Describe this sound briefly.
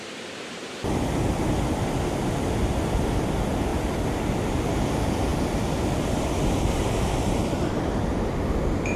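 Steady rush of turbulent water churning below a dam.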